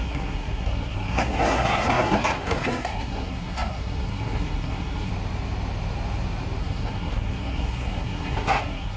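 Kobelco SK140 excavator's diesel engine running steadily under hydraulic work as its grab attachment handles broken concrete rubble. A burst of scraping and crunching comes around one and a half to two and a half seconds in, and there is a single sharp clank near the end.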